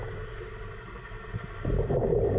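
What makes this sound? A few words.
scuba bubbles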